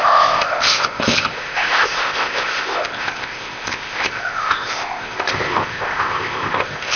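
Microfiber cloth rubbing over plastic car interior trim, with short hissing squirts from a trigger spray bottle of interior protectant: two about half a second in and three close together near the end.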